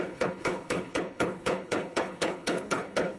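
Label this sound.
hammer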